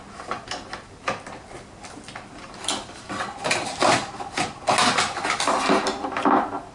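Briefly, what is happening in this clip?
Irregular metal clicks, knocks and clatters of a Dell Optiplex 3010 SFF's sheet-metal drive caddy and slim DVD drive being handled and pulled out of the case, coming in clusters.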